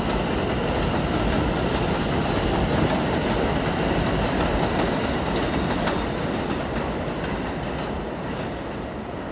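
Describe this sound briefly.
R160B subway train with Alstom propulsion running past on an elevated track. A high motor whine steps between pitches early on, and wheels click over the rail joints.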